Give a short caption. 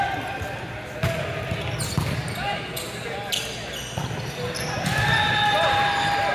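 Indoor volleyball play in a gym hall: players calling out and chattering, short high squeaks of sneakers on the court floor, and sharp smacks of the ball being hit, echoing in the large hall.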